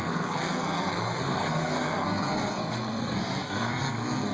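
Engines of figure-8 race cars running at speed as the cars lap the track, a steady, loud mix of several engines.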